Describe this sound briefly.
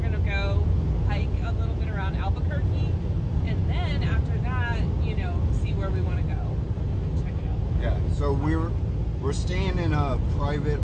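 Steady low drone of a motorhome's engine and tyres at highway speed, heard inside the cab, under conversation.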